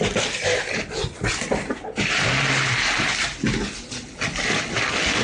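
Bubble wrap and cardboard crinkling and rustling as a laptop is unpacked from its shipping box, with scattered light knocks. The loudest rustle comes about two seconds in and lasts around a second.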